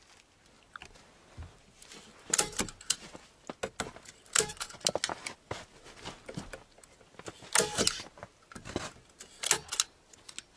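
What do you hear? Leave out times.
Hand staple gun fastening plastic film to a log frame.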